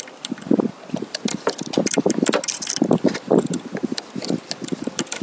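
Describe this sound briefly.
Irregular metallic clinks, taps and scrapes of an Allen key and small metal parts being handled.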